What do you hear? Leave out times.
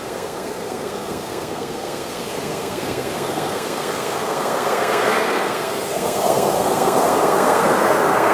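Ocean surf breaking on a beach: a continuous rushing wash that swells and fades as each wave comes in.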